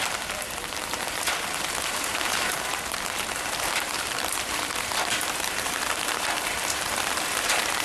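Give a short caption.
Rainwater pouring in a steady stream from a sheet-metal gutter spout and splashing onto a mesh screen on top of a 300-gallon rainwater tank. It is a steady splashing hiss with many small crackling drips.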